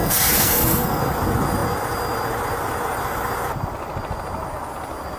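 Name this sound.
truck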